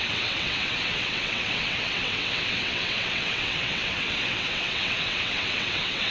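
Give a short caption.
Steady chorus of tropical insects, a continuous high buzz with a fainter, higher pulsing trill above it.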